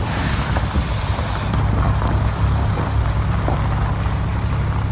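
The engine of a boat-haulage rig running steadily as it moves a catamaran on its trailer at low speed. A hiss lasts through the first second and a half or so.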